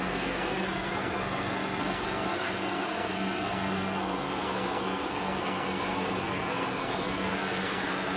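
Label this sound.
machine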